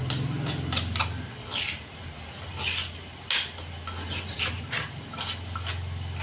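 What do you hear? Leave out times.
Stone pestle pounding shallots, garlic and chilies in a volcanic-stone mortar (cobek and ulekan).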